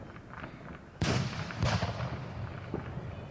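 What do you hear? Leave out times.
Fireworks going off.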